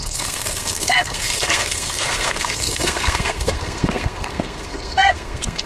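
Water trickling and sloshing in an old porcelain sink as it is scrubbed with a brush. A bird calls twice, a short call about half a second in and another near the end.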